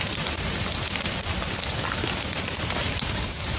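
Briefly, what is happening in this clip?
Outdoor ambience.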